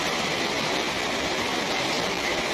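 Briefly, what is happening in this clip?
Steady rain falling: an even hiss of drops that holds without a break.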